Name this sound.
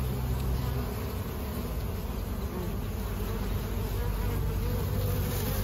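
bees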